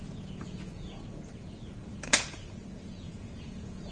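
One sharp knock of a plastic crate lid being put down, about two seconds in, with faint bird chirps in the background.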